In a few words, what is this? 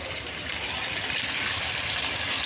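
water pouring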